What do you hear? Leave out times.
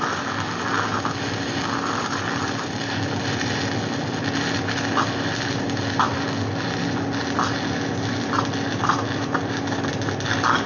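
Shielded metal arc (stick) welding with a 3/32-inch 6010 electrode at 69 amps, running an open-root pass on steel pipe: a steady, crackling arc.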